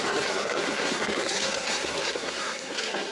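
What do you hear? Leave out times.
Mountain bike riding down a rough trail: tyres rolling over dirt and stones, with a steady clatter of small knocks and rattles from the bike.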